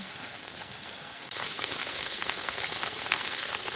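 A steel wok of fish and vegetable soup simmering over a wood fire: a steady hiss of bubbling and sizzling with many fine crackles. The hiss grows louder about one and a half seconds in.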